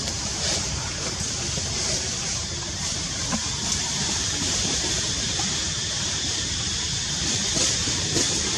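Steady high-pitched hiss of outdoor ambience that swells slightly every second or so, over a low rumble.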